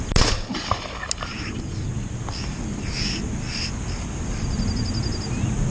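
A single shotgun shot, sharp and loud, about three-quarters of half a second in, followed by two faint clicks.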